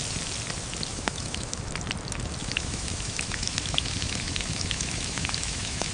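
Campfire crackling, with frequent sharp pops over a steady hiss.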